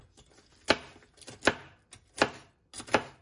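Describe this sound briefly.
Large kitchen knife chopping nuts on a wooden cutting board.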